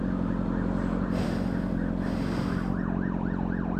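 Emergency vehicle siren, faint at first, then from about three seconds in a loud fast yelp sweeping up and down about three times a second. Under it, the steady running of a motorcycle engine.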